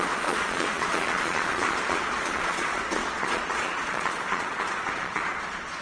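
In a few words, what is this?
applause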